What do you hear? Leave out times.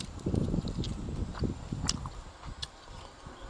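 A man chewing and smacking mouthfuls of boiled pork close to the microphone, with many short sharp clicks scattered through.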